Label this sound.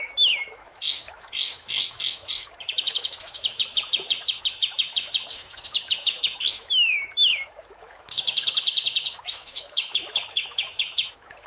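songbird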